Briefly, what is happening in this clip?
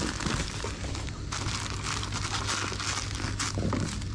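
Plastic packaging crinkling and crackling steadily as a black plastic bag and a taped plastic-wrapped parcel are handled and picked open by hand.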